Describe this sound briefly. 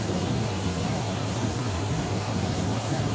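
Steady cabin noise inside an Airbus airliner in flight: an even low rumble of engines and airflow with a hiss over it, unchanging throughout.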